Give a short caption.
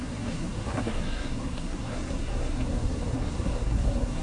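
A car driving slowly over a rough dirt track, heard from inside the cabin: a steady low engine and tyre rumble, with scattered clicks and knocks as it bumps along.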